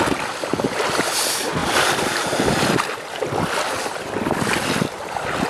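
Shallow water splashing and lapping around a wading angler's legs in irregular strokes, with wind buffeting the microphone.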